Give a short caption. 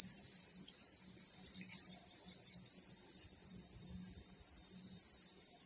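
A steady, high-pitched chorus of insects.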